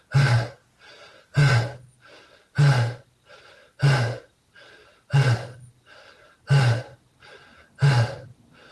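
A man breathing hard and fast in recovery from exhaustion after hundreds of burpees: a strong, loud exhale about every second and a quarter, with a quieter in-breath between each.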